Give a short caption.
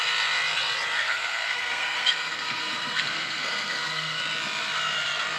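Lego Duplo toy train running around its plastic track: a steady whirring with a few sharp clicks.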